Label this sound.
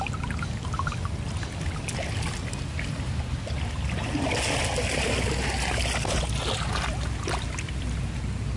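water splashing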